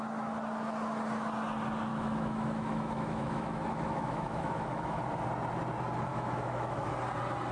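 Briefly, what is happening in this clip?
Cars at motorway speed heard from inside a car.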